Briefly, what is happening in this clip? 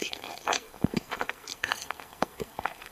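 Close-miked mouth sounds of someone eating black bean noodles (jjajang ramen): slurping, chewing and many short wet clicks.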